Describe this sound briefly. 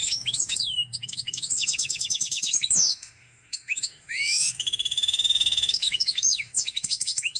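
Goldfinch × canary hybrid (pintagol mule) singing: fast rattling trills and twittering phrases.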